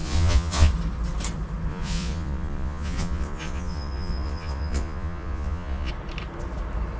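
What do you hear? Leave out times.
Light clicks and knocks of hands handling the metal and wooden parts of a home-made bird feeder extender arm.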